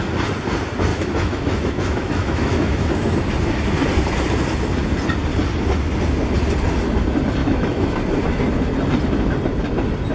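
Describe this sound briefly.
Freight train passing at close range: the cars' wheels clatter over the rail joints in a steady run of clicks.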